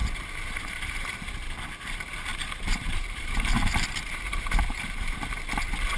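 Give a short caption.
Mountain bike rolling fast down a dirt singletrack: wind rushing over the camera microphone and tyres running over the dirt. A few sharp knocks and rattles come from the bike over bumps.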